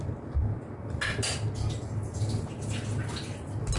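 Metal spoon scooping and scraping watermelon flesh out of the rind, with a couple of sharp clinks and scrapes about a second in.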